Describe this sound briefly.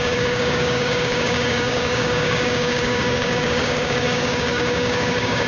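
Sport motorcycle engine held at high revs.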